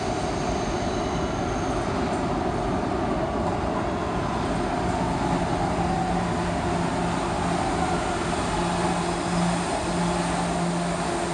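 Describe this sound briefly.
New York subway R211A train running into an underground station.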